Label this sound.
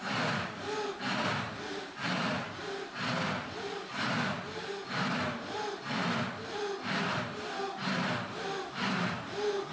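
breathing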